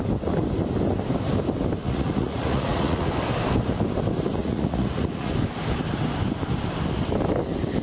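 Wind buffeting the microphone, with the hiss of rain.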